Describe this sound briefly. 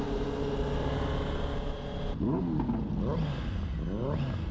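Superbike engines on a group ride.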